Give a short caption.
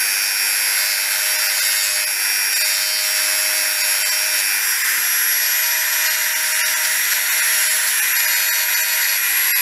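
Dremel rotary tool running at speed with a diamond-pointed bit, grinding leftover paint out of the nooks of a bicycle fork crown: a steady high-pitched whine.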